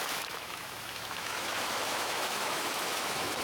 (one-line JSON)
{"title": "Corniglia, south beach side - waves and pebbles", "date": "2014-09-06 11:58:00", "description": "the beach in Corniglia is made of round stones in an average size of a tennis ball. all stones are smoothly shaped by the waves. grainy sound of pebbles rolling in the waves.", "latitude": "44.12", "longitude": "9.72", "altitude": "14", "timezone": "Europe/Rome"}